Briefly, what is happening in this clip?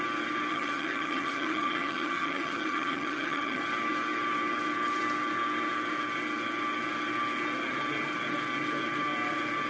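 Stand mixer motor running at a steady speed, its wire whisk beating whipped-cream frosting in a stainless steel bowl. A steady, even whine that holds one pitch.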